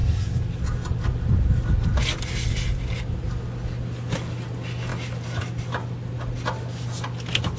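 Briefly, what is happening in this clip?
Hand tools working on bolts in a utility vehicle's engine bay: scattered clicks, light knocks and a short scrape of metal on metal, over a steady low hum.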